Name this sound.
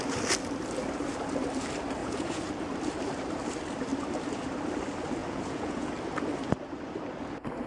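rushing noise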